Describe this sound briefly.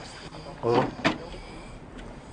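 Men's voices in short spoken bursts, with a couple of sharp clicks or knocks as a van's bonnet is unlatched and raised.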